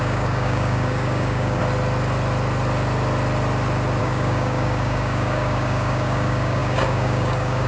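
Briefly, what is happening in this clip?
Small gasoline engine of a hydraulic log splitter running steadily.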